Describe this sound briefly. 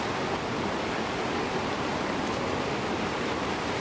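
Whitewater river rapids rushing steadily: a loud, even wash of churning water with no break.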